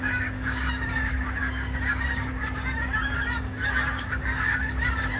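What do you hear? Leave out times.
A large flock of migrating geese calling as they fly over, a continuous chorus of many overlapping honks.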